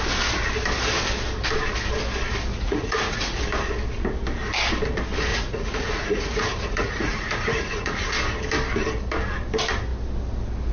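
Long plastic brewing spoon stirring a must of pyment in a plastic fermenting bucket, knocking and scraping against the bucket's sides in irregular clicks and knocks.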